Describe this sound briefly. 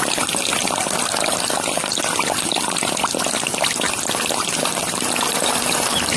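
Water pouring steadily from a small hose into a shallow pool of water, with a continuous splashing and trickling.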